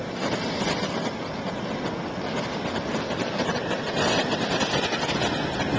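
Rough tropical-storm surf breaking and washing against a rock seawall, heard as a steady, dense rush of water noise.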